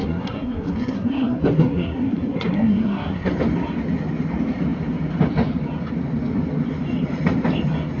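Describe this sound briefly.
Inside a JR Hokkaido H100-series diesel railcar under way: the engine's steady drone under the clickety-clack of wheels over rail joints.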